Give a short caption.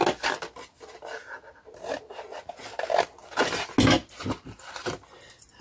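Scissors snipping small wedges off the flaps of a sheet of thick double-sided patterned paper, with the paper rustling as it is handled.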